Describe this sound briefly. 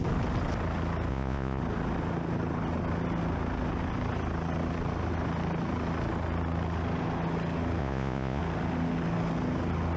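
Rescue helicopter's rotor and engine running steadily and loudly overhead, heard from a rescuer hanging on the hoist cable beneath it, with a deep, steady drone under a rushing noise.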